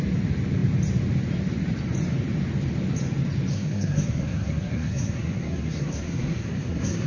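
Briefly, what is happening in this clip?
Outdoor ambience.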